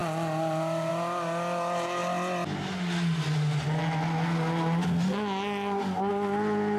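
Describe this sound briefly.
Hillclimb race car engine running hard at high revs, the note held steady with several brief dips.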